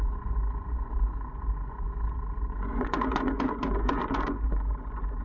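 Mongoose Argus fat bike rolling along a gravel road: a steady low rumble of tyres and wind over a faint constant whine. About halfway through, a second or two of irregular rattling clicks as the bike jolts over rough ground.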